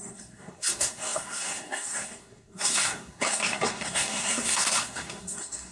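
Paper sticker sheets rustling and crinkling as stickers are handled and peeled off their backing close to the microphone, in two stretches of scratchy rustling with a short pause about two and a half seconds in.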